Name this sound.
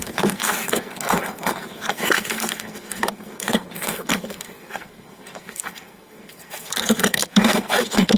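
plastic parts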